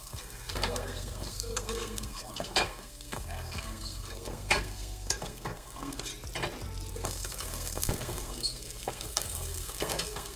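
Speckled trout fillets frying in butter in a small cast-iron skillet, a steady sizzle, with a metal spoon clinking and scraping against the pan now and then as the butter is spooned over the fish.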